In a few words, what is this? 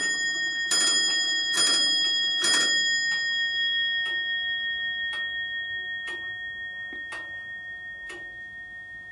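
clock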